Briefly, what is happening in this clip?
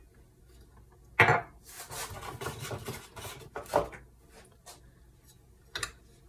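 A ceramic cup pressed and twisted into a slice of bread on a ceramic plate to cut out a round hole: soft rubbing and scraping.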